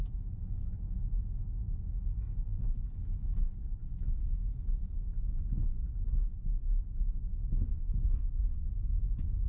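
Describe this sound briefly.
Car driving, heard from inside the cabin: a steady low rumble of engine and tyre noise on the road.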